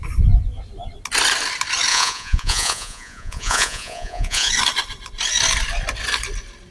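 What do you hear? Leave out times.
Toy RC rock crawler's small electric motor and plastic gearbox running in repeated short bursts, stopping and starting, as it is driven over concrete with its rubber tyres scraping.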